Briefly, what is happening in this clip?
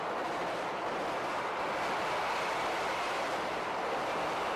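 JR Freight freight train approaching and crossing a railway bridge.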